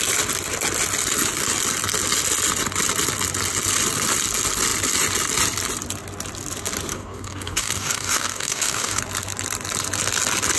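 Cellophane jewelry packaging crinkling and crackling as it is handled and opened. The crinkling eases briefly a little past the middle, then picks up again.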